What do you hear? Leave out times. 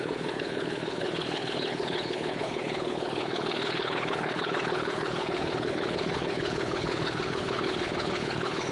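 Diesel locomotive engine running, with a steady low throb that gets steadily louder.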